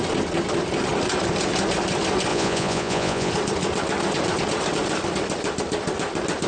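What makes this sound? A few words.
washing machine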